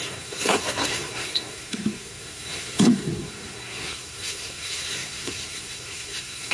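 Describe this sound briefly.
Paper shop towel rubbing and rustling over a steel knife blade, wiping off pink nail polish with nail polish remover.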